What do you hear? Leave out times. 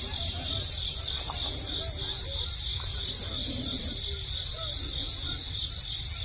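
Steady high-pitched insect chorus with a fast, even trill, over a low rumble.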